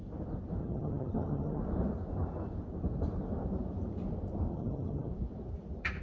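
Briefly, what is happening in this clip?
Near-continuous thunder rumbling, the non-stop thunder typical of a hailstorm.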